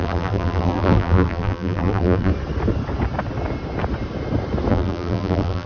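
Wind buffeting the microphone in irregular gusts on a moving motorbike or scooter, over a steady low rumble from the ride.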